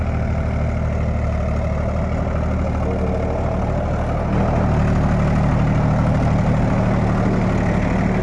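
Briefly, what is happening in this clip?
Mahindra 275 DI tractor's three-cylinder diesel engine running steadily under load while it drives a 7-foot rotavator tilling the soil.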